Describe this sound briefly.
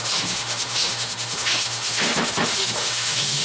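A paintbrush dabbing and scrubbing over a plaster rock casting.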